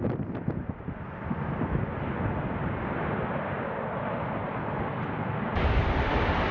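Airbus A380 jet engine noise as the airliner rolls along the runway, a steady rumbling hiss with a few short knocks in the first second. About six seconds in it changes abruptly to a louder, deeper rumble of another A380 on a wet runway, with spray thrown up by its wheels.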